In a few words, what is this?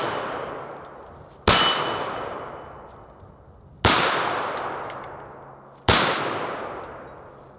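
rifle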